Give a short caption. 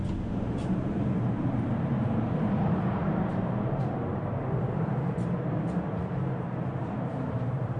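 Steady, loud mechanical drone of shipboard machinery, with a low hum held under it and a few faint clicks.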